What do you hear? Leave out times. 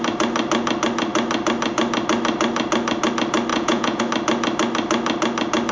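Giandesin AV1 automatic winding machine running, its spinning winding head making a fast, even clatter of clicks over a steady mechanical hum.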